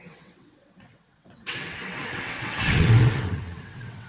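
A 2006 Porsche Boxster's flat-six engine is cranked by the starter and catches about two seconds in. It flares up in revs about three seconds in, then settles toward a steady idle, showing that power is back through the battery cutoff switch.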